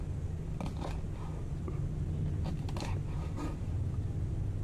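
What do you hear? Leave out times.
Chef's knife cutting through crisp fresh green beans and knocking on a wooden cutting board: a few sharp cuts at irregular intervals, over a faint steady low hum.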